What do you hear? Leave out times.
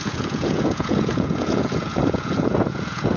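Hail and rain falling in a storm, with wind buffeting the microphone: a loud, steady rush dotted with many sharp ticks of hailstones striking.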